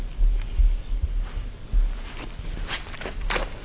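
Footsteps of a disc golfer on the tee, with a few sharp steps in the second half as he runs up into his throw. A low rumble runs underneath.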